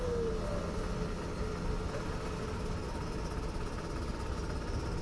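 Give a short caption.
Kawasaki Ninja 150 RR's two-stroke single-cylinder engine running while riding, under heavy wind and road noise.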